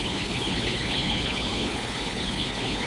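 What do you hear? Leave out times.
Birds chirping and calling in a dense, continuous chorus over a steady background hiss.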